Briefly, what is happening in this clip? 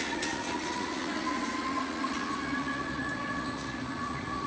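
Large mechanical carousel turning: a steady rumble from its drive machinery, with a thin whine that slowly rises in pitch.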